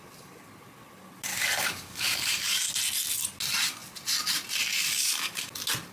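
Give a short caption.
Chef's knife chopping green onions on a wooden cutting board.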